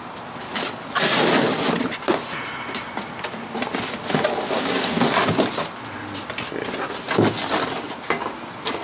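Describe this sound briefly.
Cardboard box being opened and handled.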